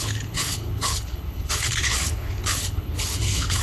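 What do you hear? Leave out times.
Aerosol spray paint can spraying paint onto a masked steel axe head.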